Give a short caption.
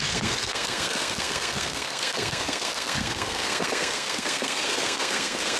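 Footsteps on the wooden planks of a suspension bridge under a steady rustling hiss of the jostled microphone, with many small irregular knocks.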